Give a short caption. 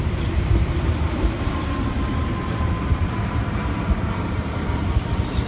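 Class 142 Pacer diesel multiple units on the move.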